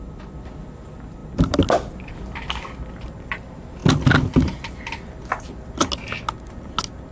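Handling noise: scattered light clicks and knocks, with a short cluster about one and a half seconds in and two louder knocks about three and a half seconds in.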